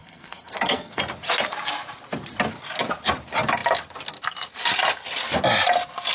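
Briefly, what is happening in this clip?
Irregular scrapes and knocks of a Suzuki Carry Futura transmission block being pulled by hand over broken concrete from under the car, catching and shifting in a tight space.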